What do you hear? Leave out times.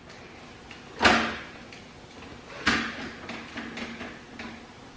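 Gear shift lever of an LS XR3135 tractor's synchro-shuttle transmission being worked into neutral, giving sharp metallic clunks.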